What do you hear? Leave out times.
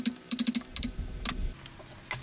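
A wooden mallet strikes the handle of a wood chisel in quick runs of blows with short pauses between them. Each blow drives the chisel into a block of wood to chop out a joint.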